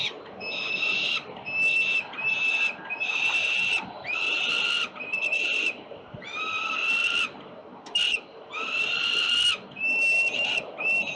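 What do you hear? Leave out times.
Young peregrine falcons calling again and again.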